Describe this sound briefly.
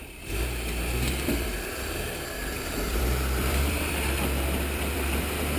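Lifted off-road pickup truck's engine running and revving at low speed as it crawls over boulders, under a heavy low rumble that swells and drops.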